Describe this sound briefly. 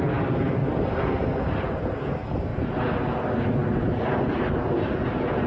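Twin-engine jet airliner climbing out overhead after takeoff: a loud, steady rumble of jet engine noise.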